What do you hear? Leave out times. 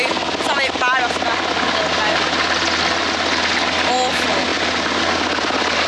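Search-and-rescue helicopter flying overhead, its rotor and engine making a loud, steady, layered drone.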